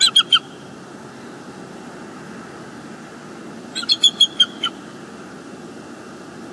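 Bald eagle calling: a quick burst of three sharp, high, staccato notes, then about three seconds later a longer series of about six. A steady low background rumble runs underneath.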